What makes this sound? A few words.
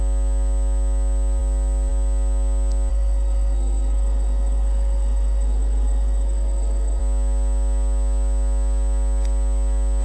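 mains hum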